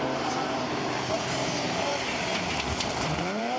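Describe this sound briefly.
Off-road cross-country rally cars racing past on a loose gravel stage, their engines revving up and dropping back again and again as they work through the gears, with tyres throwing gravel.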